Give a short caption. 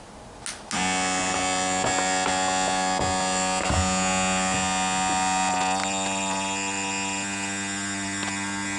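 Small USB electric vacuum pump running steadily with an even motor hum, drawing the air out of a filament storage vacuum bag through its valve.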